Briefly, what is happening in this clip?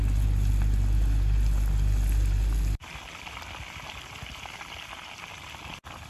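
Batter-coated chicken drumsticks deep-frying in hot soybean oil: a steady sizzling and bubbling. A low rumble runs under it for about the first two-thirds and cuts off suddenly.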